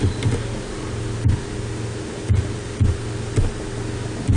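Computer mouse and keyboard clicks, about seven irregular taps, over a steady low hum.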